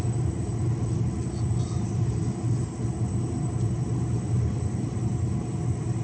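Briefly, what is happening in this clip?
Mercedes-Benz Actros 1853 truck's diesel engine running steadily under cruise with road noise, a constant low drone that holds the same pitch throughout, over a faint high whine.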